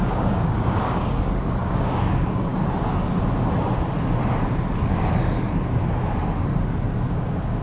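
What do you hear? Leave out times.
Outdoor field recording of road traffic.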